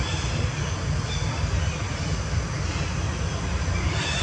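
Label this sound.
animal calls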